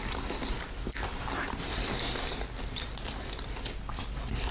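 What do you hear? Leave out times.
Close-miked chewing of soft, mayonnaise-dressed crab salad.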